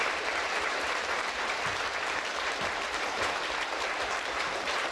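Applause from a large crowd: dense, steady clapping.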